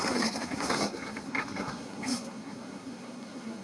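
Merz Servidor electric shoe cleaner running, its motor and spinning brush ring giving a low steady hum. Rustling and scratching in the first couple of seconds as a leather shoe is drawn out of the brush ring and handled.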